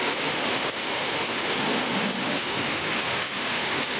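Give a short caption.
Heavy rain falling steadily.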